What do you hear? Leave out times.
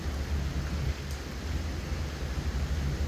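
Hurricane wind and rain: a steady low rumble with hiss above it, swelling and easing in gusts.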